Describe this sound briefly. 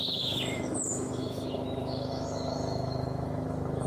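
European robin singing short, varied, high warbling phrases with pauses between them. Under it.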